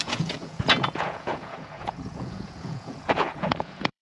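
Wind buffeting the microphone on a small boat at sea, with irregular knocks and slaps. The sound cuts off abruptly near the end.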